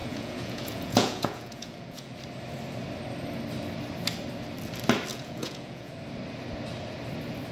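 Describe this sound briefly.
Large knife chopping crosswise through a whole coho salmon to cut steaks, each stroke through the backbone a sharp knock on the table.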